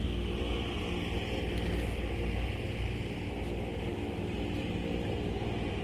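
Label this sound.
motor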